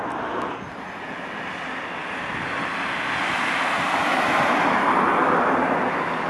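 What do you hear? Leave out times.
Ferrari 458 and other supercar engines accelerating past, the revs rising and falling as the cars pull away.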